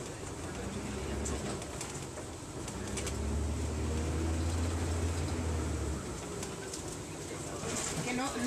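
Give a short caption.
Inside a 1999 NovaBus RTS transit bus.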